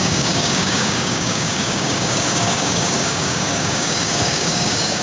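Steady rush of distant city traffic, an even noise with no separate events standing out.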